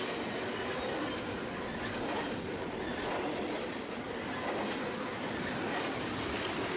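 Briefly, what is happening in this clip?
Double-stack intermodal freight train passing close by.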